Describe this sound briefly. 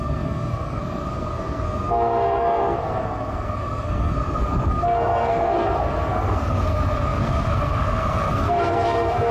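CSX freight train's diesel locomotive approaching and growing louder.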